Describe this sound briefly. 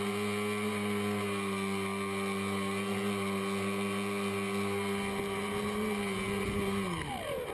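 Tricopter's electric motors and propellers heard from the onboard camera, humming steadily with the pitch wavering slightly as the throttle changes.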